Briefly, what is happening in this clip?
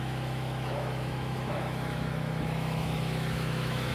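KOVO EW240G engine-driven welding generator's petrol engine running steadily.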